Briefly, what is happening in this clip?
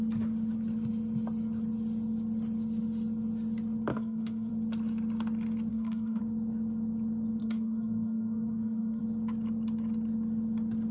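A steady low hum, with a single tone and its overtone holding level throughout, under a few faint clicks and knocks.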